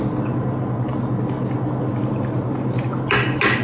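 Metal fork clinking three times in quick succession against a ceramic plate near the end, the loudest sounds here, after faint chewing and mouth sounds. A steady low hum runs underneath.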